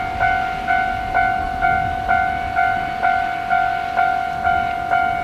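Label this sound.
level crossing bell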